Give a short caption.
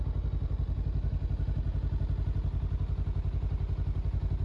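Honda Rebel 500's 471 cc parallel-twin engine idling steadily through an aftermarket muffler, with a low, even exhaust beat.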